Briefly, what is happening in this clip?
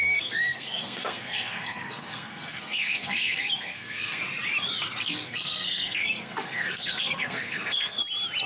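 Hill blue flycatcher (tledekan gunung) singing without pause in rapid, varied high warbled phrases, stirred up by its reflection in a mirror in the cage.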